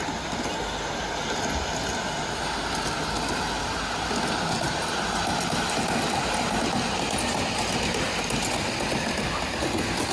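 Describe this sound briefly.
Scale-model Shinkansen train running along the layout's track: a steady rolling noise with light rail clatter.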